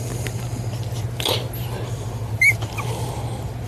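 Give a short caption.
Puppy mouthing and chewing on a finger: a few small clicks and smacks.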